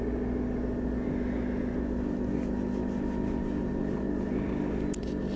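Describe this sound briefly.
Domestic cat purring while being stroked, over a steady low hum.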